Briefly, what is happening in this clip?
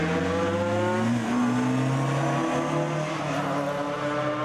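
Toyota Corolla Levin TE27 rally car's four-cylinder engine revving hard on a rally stage, its pitch climbing through each gear and dropping at every shift, over several passes.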